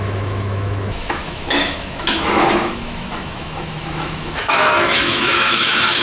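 A couple of sharp metal knocks, then steel tube stock scraping and sliding along a steel rack, a loud, rough rasping scrape with some metallic ringing from about four and a half seconds in.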